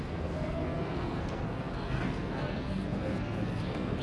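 Busy metro station ambience: a steady, loud rumble with voices of people passing by.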